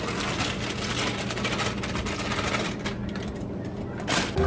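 Plastic cake-mix bag crinkling and rustling in rapid crackles as it is shaken and squeezed to pour the dry mix into a glass bowl, with a louder crackle and a soft thump near the end.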